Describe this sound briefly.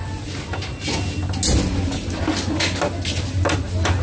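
Irregular metal clicks and clinks of a 10 mm wrench on a licence-plate screw as it is turned and refitted to tighten the plate onto the car.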